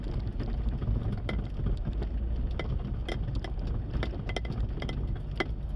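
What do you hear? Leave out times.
Suzuki Vitara 4x4 driven slowly over a rutted dirt track, heard from inside the cab.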